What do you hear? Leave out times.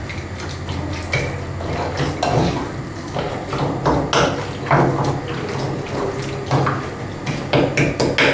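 Wooden spatula stirring and tossing raw lamb pieces in a bowl, knocking and scraping against the bowl's sides in irregular clicks and thuds, as spices are worked into the meat for a marinade.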